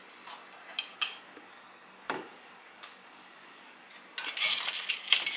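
Small clay mugs clinking against their hanging hooks and each other as they are hung up on a rod. A few separate light knocks come first, then a longer run of clattering near the end.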